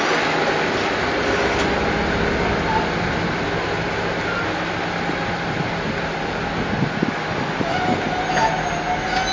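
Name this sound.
diesel locomotive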